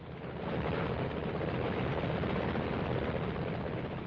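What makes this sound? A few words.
helicopter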